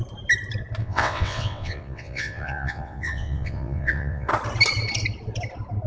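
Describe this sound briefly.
Badminton rally: a string of sharp smacks of rackets striking the shuttlecock, with short squeaks of court shoes, over a steady low hum.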